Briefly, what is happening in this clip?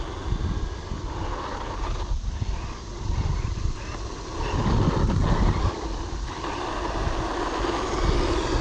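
RC monster truck with a 540-size brushed electric motor running across asphalt.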